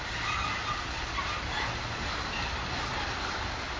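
Container freight train rolling past close by: a steady low rumble of the wagons' wheels on the rails.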